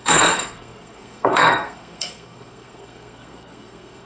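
Small hammer striking a steel center punch to peen the base of a reproduction front sight blade, spreading the metal so it fits snugly in the sight block. One sharp blow with a brief metallic ring, then a quick double blow about a second later and a light tap.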